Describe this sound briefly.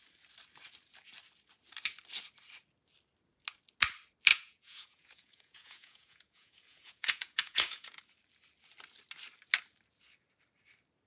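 A VIS 100 M1 pistol being handled and field-stripped: a run of sharp metal clicks and snaps at irregular intervals as its controls are worked and the slide is moved, with softer sliding scrapes of the slide on the frame between them.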